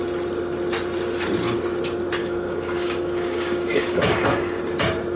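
A few light knocks and clicks of kitchen utensils being handled on a counter: a faint one about a second in, then a small cluster about four seconds in and one more near the end, over a steady low electrical hum.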